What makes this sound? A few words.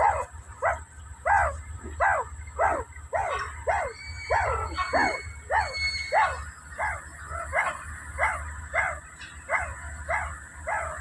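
meerkat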